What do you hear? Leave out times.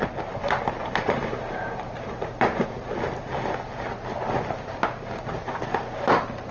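Plastic packaging bag rustling and crinkling as it is pulled off a monitor stand, with several sharp clicks and knocks from the parts and packaging being handled.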